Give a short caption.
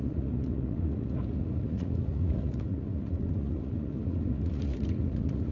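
Heavy rain on a moving car over steady engine and road rumble.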